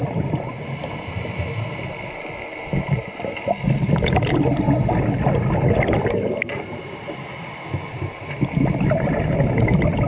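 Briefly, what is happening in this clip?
Scuba diver breathing through a regulator underwater.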